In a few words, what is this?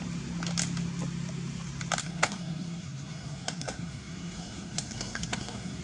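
clicks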